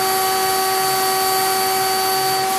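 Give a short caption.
CapSpray HVLP turbine sprayer running steadily, a high whine over rushing air, as a Titan Maxum II gun sprays BIN shellac-based primer.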